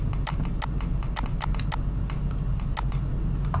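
Light, irregular clicking from a computer input device, several clicks a second, as handwriting is drawn on screen, over a faint steady low hum.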